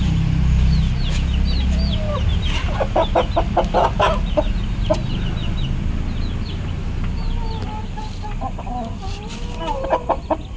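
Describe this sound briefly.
Chickens clucking.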